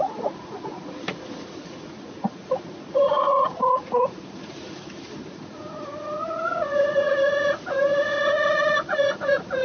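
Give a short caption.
Hen sitting on eggs in a straw nest box, clucking.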